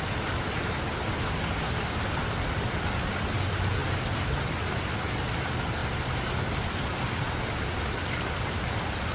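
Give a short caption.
Steady rain falling, an even hiss that keeps on without breaks.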